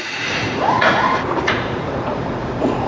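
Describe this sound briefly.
A long steel pry bar and hand tools knocking against the steel subframe and suspension parts of a car: a handful of separate sharp metal knocks and clanks.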